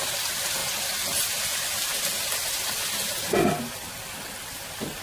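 Green beans sizzling steadily as they fry in oil in a pan. About three and a half seconds in, a short clatter as the lid is set on the pan, after which the sizzle is quieter.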